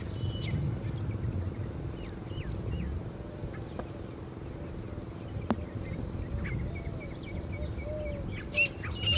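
Birds chirping and calling over a steady low background rumble. A single sharp click a little before six seconds in is a golf club striking the ball on a short chip shot onto the green.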